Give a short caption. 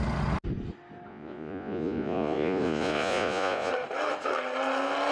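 High-performance car engines running, with a steady engine note through most of the clip.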